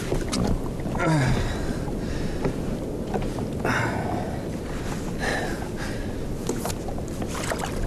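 Water sloshing and splashing against the side of a jet ski as a small reef shark is handled in the water, over a steady rumble of wind on the microphone. A couple of short grunts come about a second in and again near the end.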